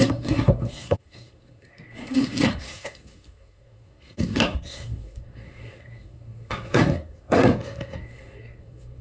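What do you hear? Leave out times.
Pears being cut with a knife on a wooden cutting board: scattered knocks and taps of the blade and fruit on the wood, some in short clusters.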